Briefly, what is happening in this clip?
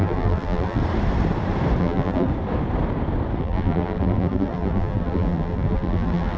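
Yamaha XT660Z Ténéré's single-cylinder four-stroke engine running under way, with heavy wind rush on a helmet-mounted camera.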